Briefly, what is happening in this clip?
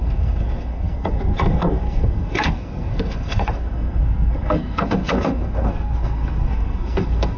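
Scattered sharp clicks and knocks of hand work refitting a lamp's plastic cover and screws after a bulb change.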